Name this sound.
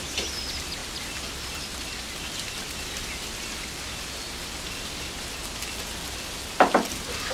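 ambience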